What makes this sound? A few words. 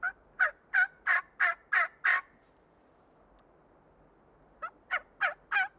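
turkey call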